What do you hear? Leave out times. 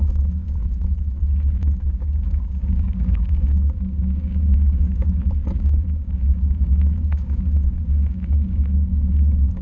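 Steady low rumble of riding along a gravel woodland track, wind and ground noise buffeting a handlebar-mounted action camera.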